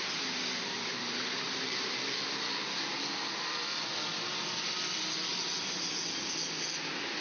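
Many stock-car engines running at once as a pack races round an oval track, a steady, noisy blend of engines with no single car standing out.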